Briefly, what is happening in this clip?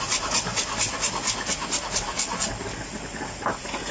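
Kitchen knife rapidly chopping basil leaves on a wooden cutting board.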